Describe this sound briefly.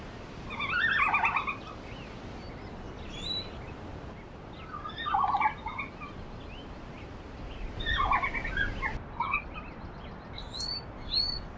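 Red panda vocalizing.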